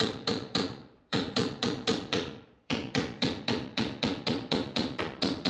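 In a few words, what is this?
impact driver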